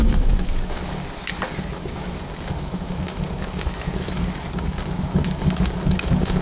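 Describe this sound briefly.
Wood fire crackling and popping in a small cast-iron wood stove, with a low rushing of the flames.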